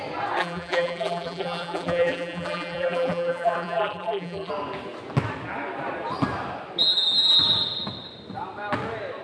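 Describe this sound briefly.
Basketball game sounds in an echoing gym: a ball bouncing on the hardwood court, sneakers squeaking and players and spectators calling out.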